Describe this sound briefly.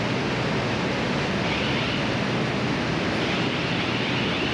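Cotton ginning plant machinery running with a loud, steady din.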